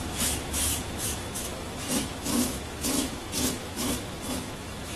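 Double-edge safety razor scraping through stubble on a lathered face in short, quick strokes, about two a second.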